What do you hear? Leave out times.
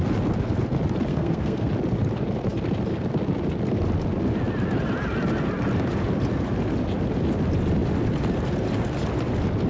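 A large troop of horses galloping: a dense, steady rumble of many hoofbeats.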